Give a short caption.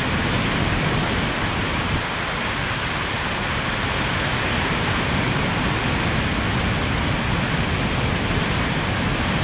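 Hurricane-force wind and driving rain.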